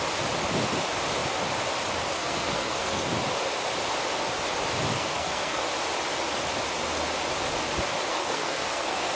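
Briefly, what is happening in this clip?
Churning surf water rushing in a steady, even roar of noise, with no pauses or distinct knocks.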